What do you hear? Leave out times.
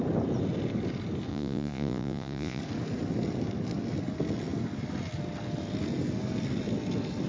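Motorbike riding along a rough dirt track: a steady engine drone mixed with wind rumble on the phone's microphone.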